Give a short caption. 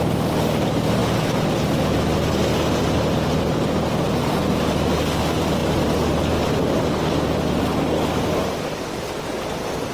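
Motorboat engine running with a steady low drone, over crashing surf and wind buffeting the microphone.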